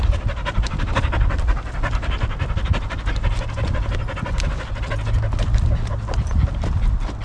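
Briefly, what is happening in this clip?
A dog panting close by, with footsteps and small crackles on a woodland dirt path.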